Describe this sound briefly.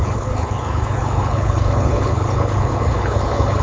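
Insects, crickets among them, chirping steadily over a low, steady rumble.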